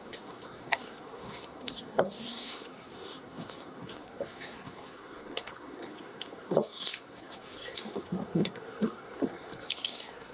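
Silicone spatula mixing butter and icing sugar in a glass bowl: soft, irregular scrapes and light knocks against the glass, busier in the second half.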